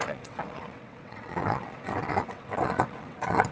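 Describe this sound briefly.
Large tailoring scissors cutting through layered cloth.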